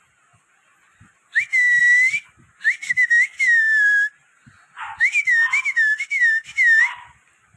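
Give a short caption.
A person whistling in three short, wavering phrases.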